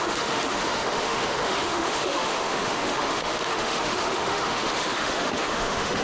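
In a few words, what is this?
stream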